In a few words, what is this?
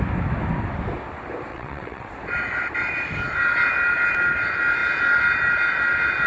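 crossing bell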